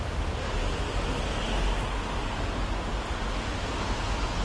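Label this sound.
traffic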